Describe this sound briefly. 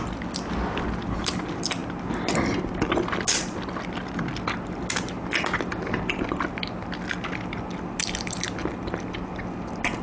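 Close-miked mouth sounds of eating spicy soupy chicken feet: chewing, biting and stripping meat off the small bones.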